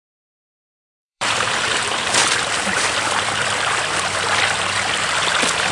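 Silence for about a second and a half, then floodwater running and trickling through shallow channels across a waterlogged field, with a faint steady low hum underneath.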